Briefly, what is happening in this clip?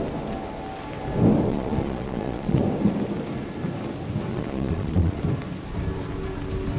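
Steady rain with rolling thunder.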